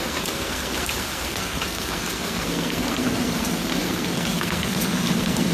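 Steady rain falling, with scattered sharp ticks through it. A low steady hum comes in about halfway through.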